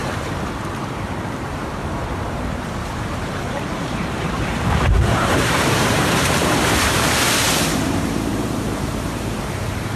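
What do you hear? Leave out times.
Strong waves from a rough sea pounding a concrete seawall over steady surf.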